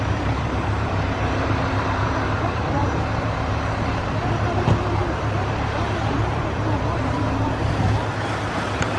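Airbus A320's jet engines running steadily at low taxi power as the airliner rolls slowly along the runway: a constant low hum under an even rush.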